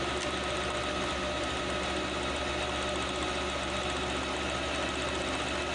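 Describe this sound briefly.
Singer Simple sewing machine running steadily under the foot pedal as it drives the bobbin winder, filling the bobbin with thread.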